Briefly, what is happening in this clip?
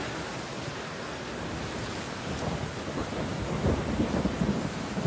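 Thunderstorm: steady rain with thunder rolling several times.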